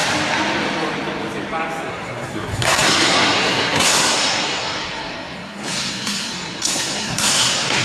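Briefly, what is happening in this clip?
Training swords built like the 1796 pattern heavy cavalry sword knocking together in sparring.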